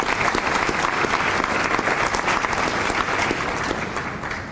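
An audience applauding, dense clapping that fades away near the end.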